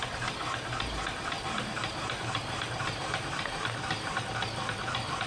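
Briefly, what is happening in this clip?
Small geared motor of a Robotis OLLO plastic rhinoceros robot running steadily as it walks, with a continuous hum and a dense rapid clicking from its plastic gears and legs.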